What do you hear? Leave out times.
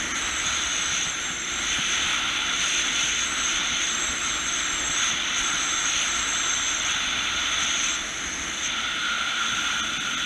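Jet ski engine running at speed, with water rushing and wind on the microphone.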